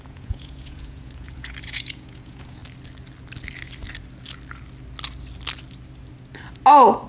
Wet Flesh & Blood Squeeze and Gush
Sounds of wet flesh being squeezed and gushing. Created by squeezing a wet Shammy cloth.
death, foley, squelch, flesh, gore, squeeze, bloodsplat, intestines, horror-fx, horror, horror-effects, splat, blood